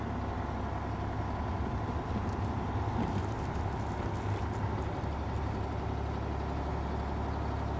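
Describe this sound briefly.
Engine of a heavy machine running steadily.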